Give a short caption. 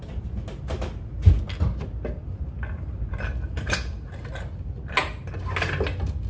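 Irregular clicks, knocks and clatter of hard objects as a large plastic spool of braided fishing line is gripped and shifted on a cluttered workbench, over a low steady hum.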